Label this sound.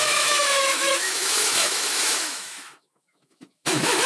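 drill and hammer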